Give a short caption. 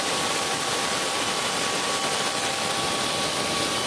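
Tiernay TT10 gas turbine running steadily, driving a generator, with a continuous rushing noise and a high whine.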